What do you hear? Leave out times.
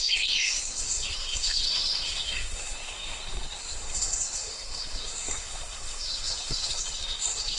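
Wild birds singing in repeated trilling phrases, several songs coming and going, over a low steady rumble.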